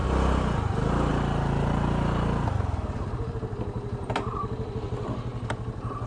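Motorcycle engine running under way, then dropping about two and a half seconds in to a quieter, pulsing idle, with a few sharp clicks.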